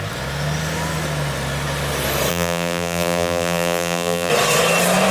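Off-road 4x4's engine pulling under load on a climb, its pitch rising and the sound getting louder about four seconds in as it revs harder.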